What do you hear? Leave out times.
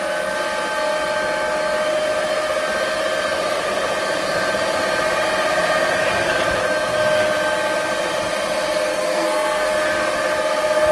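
Cordless stick vacuum cleaner running steadily, its motor giving an even whine over a rushing hiss as the floor head is pushed around.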